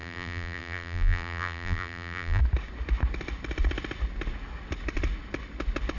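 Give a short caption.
Paintball markers firing: rapid bursts of shots with single shots scattered between.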